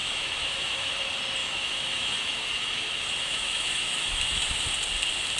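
Steady chorus of crickets, a continuous high-pitched trill, with a brief low rumble about four seconds in.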